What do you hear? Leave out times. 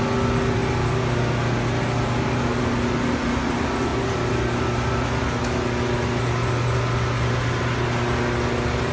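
Steady low electrical hum with a few higher overtones over a constant background hiss, from powered machine-shop equipment.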